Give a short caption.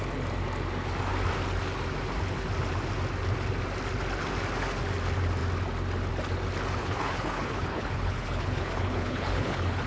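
Boat engine running with a steady low drone under wind and waves washing past the hull.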